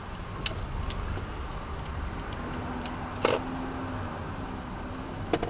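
Steady low rumble of road traffic, with a sharp knock about three seconds in and a lighter one a couple of seconds later.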